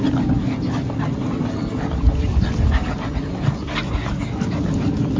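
A pack of puppies and a larger dog panting and scrambling about as the puppies crowd and jump on it, with scattered soft clicks and a few low knocks.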